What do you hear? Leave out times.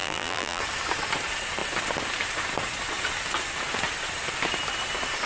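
Steady rain falling.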